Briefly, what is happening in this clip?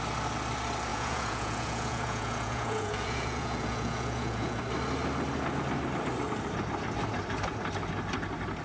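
Heavy diesel engine of earth-moving machinery running steadily under work, its engine note shifting a few times, with occasional metallic knocks.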